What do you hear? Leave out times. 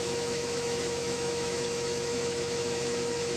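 Pagani 2550 plastic granulator running together with the centrifugal blower of its pneumatic take-off system: a steady loud rushing whir with a constant mid-pitched hum.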